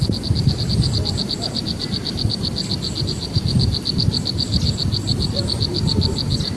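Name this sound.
animal trill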